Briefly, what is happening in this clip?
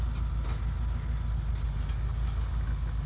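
Lifted Ford Explorer's engine revving up and down as the truck crawls over a boulder, with a couple of sharp knocks.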